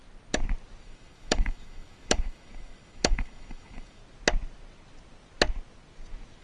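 Gränsfors Bruks mini hatchet biting into the end of a driftwood cedar log, seven sharp wooden strikes about a second apart, to start a split along the log.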